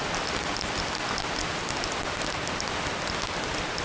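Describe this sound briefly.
Raindrops striking the camera.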